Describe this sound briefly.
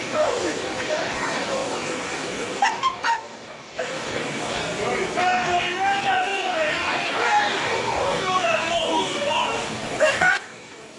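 Several people talking over one another.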